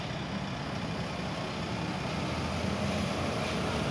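Diesel engine of a Mercedes-Benz intercity coach running as the bus pulls away. It grows gradually louder as the coach comes closer.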